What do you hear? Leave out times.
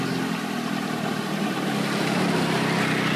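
A motor vehicle's engine going by.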